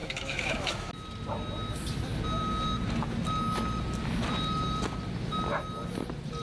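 A vehicle's reversing alarm beeping, a single high tone repeated about once a second, over a steady low engine rumble.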